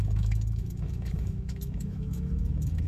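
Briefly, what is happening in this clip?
BMW N52 inline-six, fitted with an N54 intake manifold, idling as heard from inside the car, with a light rapid ticking throughout.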